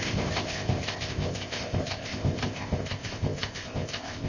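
Plastic-film bag-making machine with a hot-knife cutting unit running at production speed: a steady mechanical hum with a fast, even clacking of several strokes a second as it cycles.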